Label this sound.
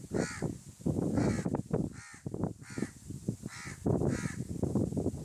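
crow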